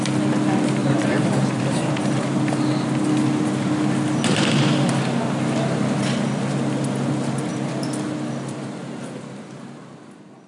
Aeroport, Barcelona, Spain - (-201) Airport walks
Recording of an airport ambiance.
Recorded with Zoom H4